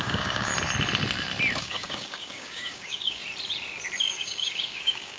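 SC 25 two-stroke glow engine of a model plane running faintly at low throttle as it lands, fading out about one and a half seconds in. Birds chirping in the background, most clearly near the end.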